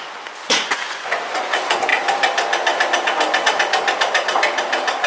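A trigger spray bottle squirts automatic transmission fluid onto a sawmill's lift chain three times. From about a second in, the freshly oiled chain runs over its sprockets with a rapid, even clicking and a steady whir.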